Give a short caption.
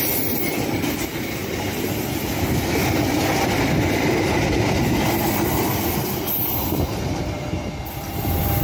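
Passenger trains running past close by.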